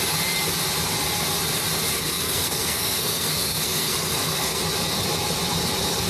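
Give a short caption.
Sawmill band saw running steadily, its blade ripping a log lengthwise into planks: a continuous loud machine hiss with a steady hum underneath.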